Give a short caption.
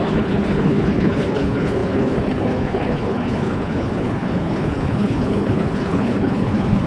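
An EP20 electric locomotive hauling a Talgo passenger train approaches with a steady rumble of wheels on rail.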